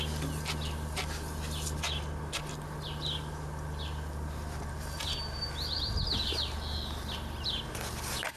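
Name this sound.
machine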